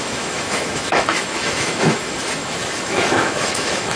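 An infant car seat's harness and padded straps being handled: a sharp click about a second in, a softer click just after, another knock about two seconds in, and faint rustling of the straps.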